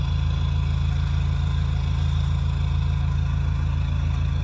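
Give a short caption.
Mercedes-Benz C220 CDI (W203) four-cylinder turbodiesel heard at its exhaust tailpipes, idling steadily.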